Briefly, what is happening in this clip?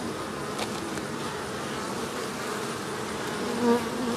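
Honey bees humming in an open hive.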